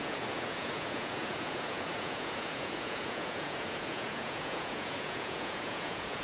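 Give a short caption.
River rapids rushing through a narrow rock gorge: a loud, steady roar of water.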